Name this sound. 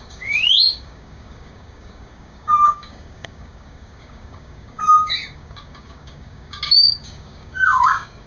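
parrot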